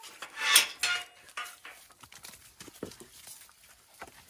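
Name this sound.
dog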